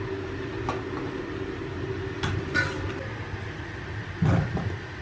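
A few sharp clinks and knocks of stainless steel pots and bowls being handled, the loudest a duller knock near the end, over a steady low hum.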